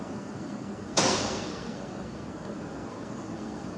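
A single loud, sharp bang about a second in, fading away over about half a second, over a steady low hum.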